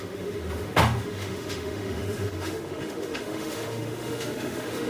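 A steady low rumble, like machinery running, with one sharp knock about a second in and a few lighter clicks after it.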